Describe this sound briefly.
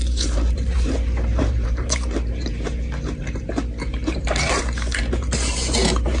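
A person chewing a mouthful of mozzarella ball close to the microphone: small irregular crunches and mouth clicks over a low steady hum.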